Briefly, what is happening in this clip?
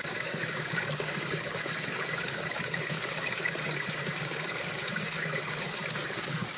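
Shallow stream of water flowing steadily over rocks, a continuous trickling rush.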